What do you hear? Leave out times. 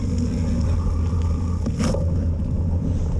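Loud, steady low rumble of wind buffeting a camera microphone on a cyclocross bike ridden at race speed, mixed with tyre noise over a paved path and snowy grass.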